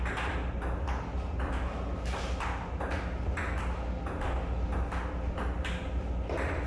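Table tennis rally: the celluloid ball clicking off the paddles and bouncing on the table in a quick even rhythm, about three sharp knocks a second, with a steady low hum underneath.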